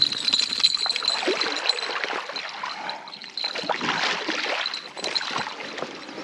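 Water splashing and trickling at the river's edge, with scuffs and knocks mixed in. A steady high-pitched whine runs through it, and the splashing dies down near the end.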